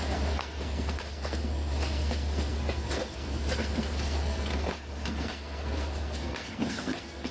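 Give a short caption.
A train rolling slowly through a station. A heavy low rumble runs throughout.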